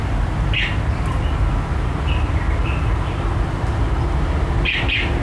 天福村, Hsiao Liouciou Island - Birds singing
In the woods, Birds singing, Sound of the waves, Traffic Sound
Zoom H2n MS+XY